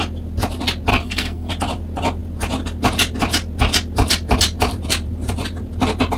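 Kitchen knife chopping cucumber on a wooden chopping board: quick, regular knocks of the blade through the cucumber onto the board, about four a second.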